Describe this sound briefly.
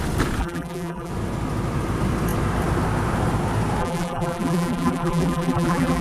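Interior of a 2010 NABI 40-SFW transit bus cruising at highway speed, heard from the rear seats: its Cummins ISL9 inline-six diesel runs steadily under tyre and road noise, with a steady whine over the drone. A few sharp rattles or clicks come through now and then.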